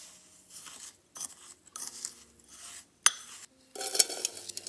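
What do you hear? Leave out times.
A spatula stirs and scrapes buttery graham cracker crumbs in a glass mixing bowl, with clicks and knocks against the glass. Later the crumbs are tipped out of the bowl into a metal springform cake pan, making a gritty rustle.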